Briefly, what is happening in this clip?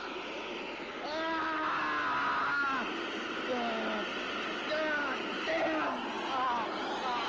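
A man crying out in drawn-out, wordless cries over a steady rushing hiss.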